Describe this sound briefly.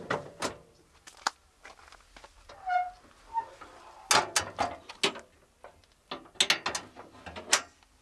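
Camping gear being handled: a run of sharp mechanical clicks and knocks.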